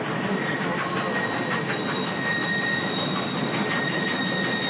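Steam-hauled train rolling past on the curve, its wheels squealing in a steady high pitch over the rumble of the cars.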